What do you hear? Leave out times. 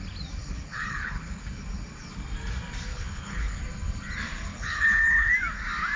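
Repeated short bird calls over a low steady background rumble.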